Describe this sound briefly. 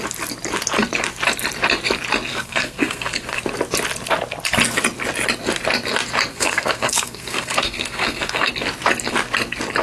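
Close-miked, wet mouth sounds of someone chewing food: a dense run of small sticky clicks and smacks.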